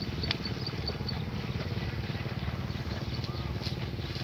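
A small engine running steadily, with a fast, even low pulse. A high chirp repeats about four times a second during the first second.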